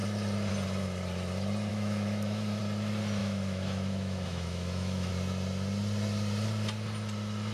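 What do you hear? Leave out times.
Rayco tracked forestry mulcher's diesel engine and mulching head running hard and steadily.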